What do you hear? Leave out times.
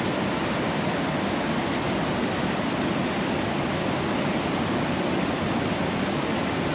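Whitewater of a mountain creek rushing over and around boulders.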